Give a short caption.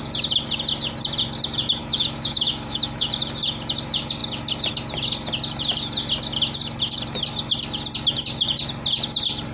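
A flock of six-day-old chicks peeping without pause.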